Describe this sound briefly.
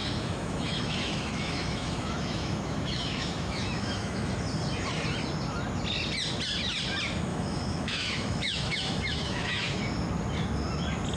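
Wild birds chirping and calling, short high calls repeating throughout.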